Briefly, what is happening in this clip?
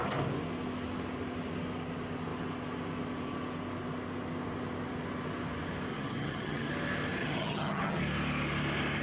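Komatsu PC228 hydraulic excavator working: a steady engine hum that swells under load several times as the boom and bucket move.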